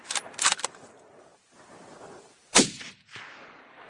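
A few sharp metallic clicks in the first second, then a single loud rifle shot about two and a half seconds in, with a short echoing tail.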